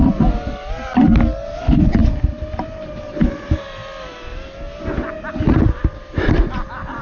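Camera drone's propellers whining steadily, the pitch wavering a little, over wind buffeting with several sharp thumps.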